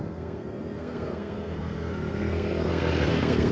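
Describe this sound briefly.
Road traffic with a steady low engine hum; a motor vehicle passes.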